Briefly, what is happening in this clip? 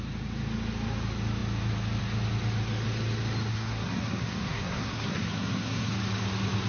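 Mitsubishi 4G92 inline-four engine idling steadily while it warms up after a cold start, the idle still high at about 900 rpm.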